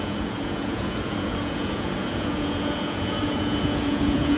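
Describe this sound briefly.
TER Hauts-de-France passenger train moving along the track, a steady low hum with faint higher whines.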